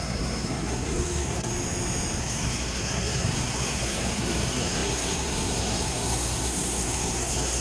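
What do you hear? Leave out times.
Blade 450 electric RC helicopter in flight.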